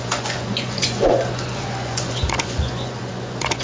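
Eating sounds from a seafood boil: scattered small clicks and squelches of shells and food being handled and chewed, with a louder knock about a second in. A ringing clink, like a dish or utensil being struck, comes right at the end.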